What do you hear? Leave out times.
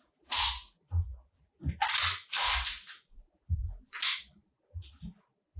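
CZ 75 P01 Compact pistol's slide being racked by hand and snapping forward.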